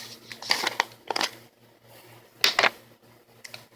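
Slime being squeezed and kneaded in the hands, giving a few short squelching pops and clicks, the loudest two close together near three seconds in.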